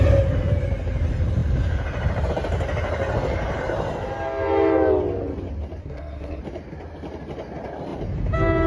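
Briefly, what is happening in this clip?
A passing train rumbling along the rails while its horn sounds.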